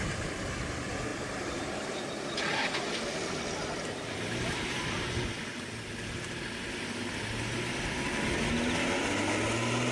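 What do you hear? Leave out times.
Safari vehicle engine running.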